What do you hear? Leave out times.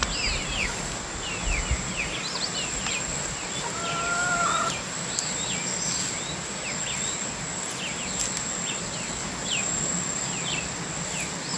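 Outdoor garden ambience in a tropical setting: a steady high-pitched insect drone with many small birds chirping.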